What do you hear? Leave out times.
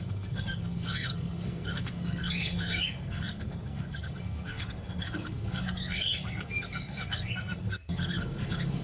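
Cockatiels chirping and calling again and again in short rising notes, over a steady low hum.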